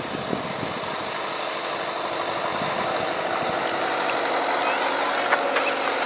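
A motor running steadily and faintly, slowly growing louder, with a few faint clicks in the last couple of seconds.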